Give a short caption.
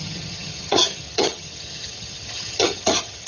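Minced beef sizzling steadily in a stainless steel pan.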